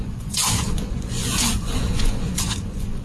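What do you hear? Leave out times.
Sealing tape being peeled off the rim of a round metal tin of .177 diabolo air-gun pellets, in several short ripping strokes.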